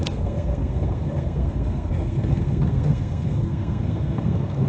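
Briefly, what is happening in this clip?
Heard from inside the cabin, the steady engine and airflow noise of a Boeing 777-300ER on final approach.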